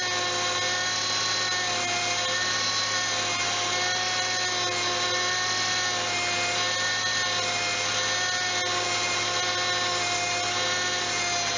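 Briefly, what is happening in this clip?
Bed truck's engine and winch drive running under load as the winch pulls a spun-out cement bulker, a steady whine whose pitch wavers slightly over a low steady hum.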